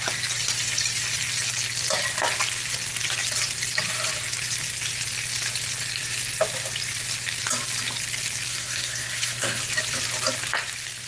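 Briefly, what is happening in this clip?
Seasoned chicken wings hit hot butter in a nonstick frying pan over high heat.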